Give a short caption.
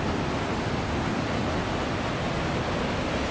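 Loud, steady rush of a waterfall and its river tumbling through a rocky gorge; the sound shifts abruptly in loudness and tone a few times.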